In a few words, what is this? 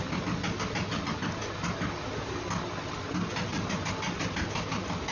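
cement smearing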